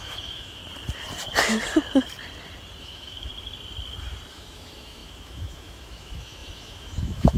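Footsteps on grass and dry leaves, the crunching louder near the end, over a faint steady high-pitched whine.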